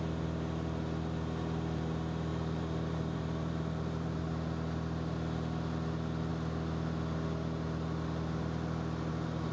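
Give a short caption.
Steady drone of an airplane's engines heard from inside the passenger cabin: a loud, unchanging low hum with several steady tones over an even rush of air noise.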